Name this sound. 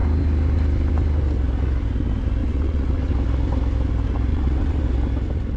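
motorcycle engine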